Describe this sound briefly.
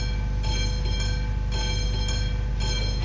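Mountain-type (4-8-2) steam locomotive standing at a distance.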